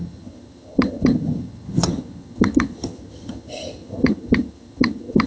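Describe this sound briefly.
Fingers tapping on a smartphone's touchscreen keyboard while typing in a serial number: a run of short, irregular clicks, sometimes two or three in quick succession, with pauses between.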